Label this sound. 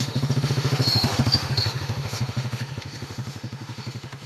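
motorcycle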